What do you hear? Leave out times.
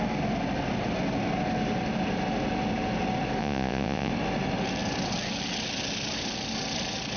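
Wood lathe running steadily with a small wooden goblet spinning on it while a turning tool works the wood.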